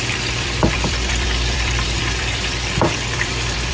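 Blue catfish frying in hot oil: a steady sizzle over a low hum. Two sharp knocks cut through it, about a second in and three seconds in.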